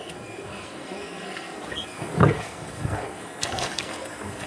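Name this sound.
lion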